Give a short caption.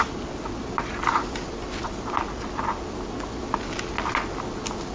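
Leather being hand-stitched: a needle and thread pulled through the stitching holes of a small leather pouch, giving a string of irregular sharp ticks with soft rustles of thread in between.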